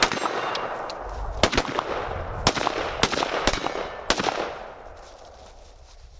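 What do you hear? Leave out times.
Short-barrelled AR-15 pistol firing about a dozen single shots at irregular intervals, with steel targets clanging and ringing after hits.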